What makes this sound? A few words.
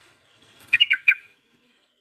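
bulbul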